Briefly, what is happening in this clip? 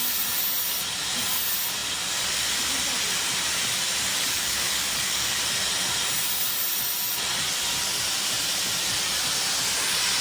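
Angle grinder running with its disc against the protruding end of a steel threaded rod: a loud, steady hissing grind.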